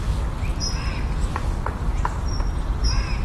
Soundscapes > Other
A morning recording from Hopwas Woods, Staffordshire. Zoom F3. Stereo. EM272Z1 Mics.